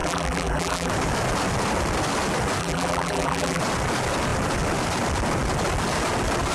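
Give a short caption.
Dense, continuous barrage of firecrackers from a Kerala vedikettu fireworks display, the bangs running together into one loud, unbroken roar.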